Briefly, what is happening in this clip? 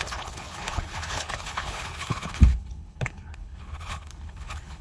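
Rustling and small handling noises of wrapped takeout food being handled.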